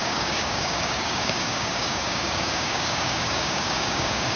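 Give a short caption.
Insects singing.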